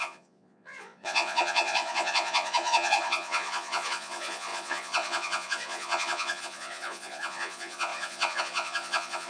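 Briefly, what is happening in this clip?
Hand sawing across a wooden beam with a wooden frame saw: quick, steady back-and-forth rasping strokes.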